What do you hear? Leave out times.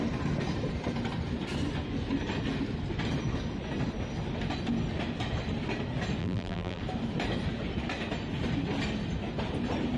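Passenger train coaches rolling by close at speed, wheels clattering steadily over the rail joints with a continuous rumble.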